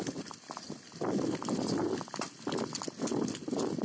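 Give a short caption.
A bicycle rattling and its tyres crunching over a rough, rutted dirt path: a run of irregular sharp clicks and knocks, with three rougher surges of noise as the bike hits bumpy stretches.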